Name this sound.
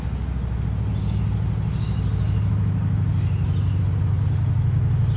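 railmotor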